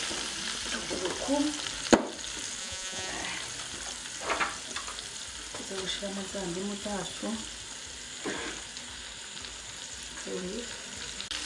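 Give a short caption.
Meat and sliced onions frying in a metal pot.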